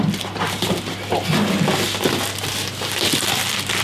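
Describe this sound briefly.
Clear plastic bag crinkling and cardboard rustling as a network switch in its plastic wrapping is slid out of its box.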